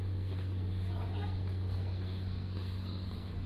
水仙宮, Hsiao Liouciou Island - In front of the temple
In the square in front of the temple